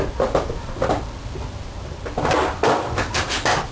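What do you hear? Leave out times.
Skateboard clacking on concrete during flatland freestyle tricks: the deck, tail and wheels knock and slap the ground in clusters of sharp clacks, with a steady low rumble underneath.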